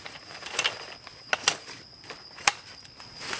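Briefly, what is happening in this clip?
Folding camp chair being opened: its fabric rustles and flaps, and several sharp clicks come from the frame as it unfolds.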